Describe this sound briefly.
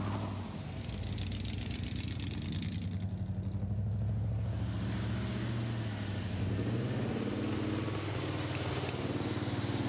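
1985 Ford Bronco's engine revving up and easing off again and again as the truck drives through snow, its pitch rising and falling several times.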